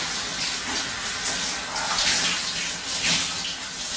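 A shower running in a shower cubicle: water spray hissing and splashing unevenly as it falls on a person under it.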